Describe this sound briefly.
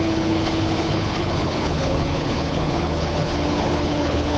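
Volvo B7TL double-decker bus on the move, heard from inside: the engine's cooling fan gives a loud hoover-like whine of several tones that slowly rises and falls with engine speed, over the rumble of the engine.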